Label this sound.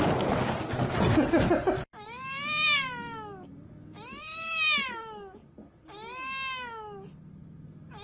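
cat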